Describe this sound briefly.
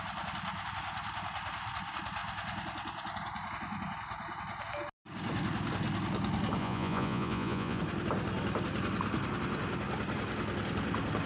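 Engine of a drum concrete mixer running steadily at a roof-slab pour, with a constant low hum under a wide, even noise.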